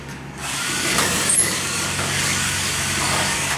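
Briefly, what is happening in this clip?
Cordless drill boring a hole through a pipe wheel axle and its collar for a split pin. The drill runs in three bursts.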